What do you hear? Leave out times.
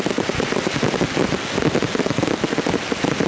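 Fireworks finale.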